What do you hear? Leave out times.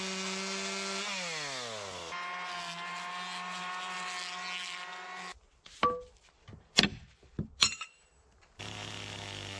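A chainsaw in an Alaskan chainsaw mill runs at full throttle ripping a white pine log into boards, its engine speed dropping and recovering several times under the load of the cut.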